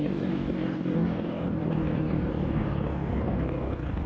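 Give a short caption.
Dirt bike engine running under throttle.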